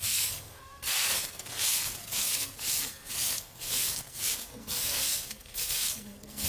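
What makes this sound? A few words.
broom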